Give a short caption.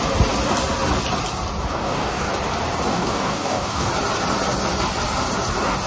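Pressure-washer spray: a steady stream of water splattering onto the patio surfaces.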